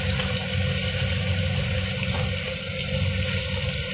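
Sliced onions sizzling steadily in hot refined oil in a pressure cooker, a continuous hiss with small crackles; the onions are still pale, early in frying toward a light pink.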